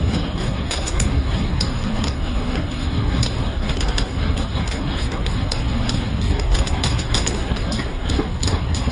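Light, irregular clicks and ticks from the metal rotary egg beater being handled while a cloth pad is rubbed over its wooden handle, over a low steady hum.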